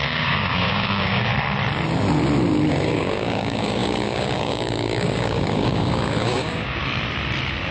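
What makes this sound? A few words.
dirt bike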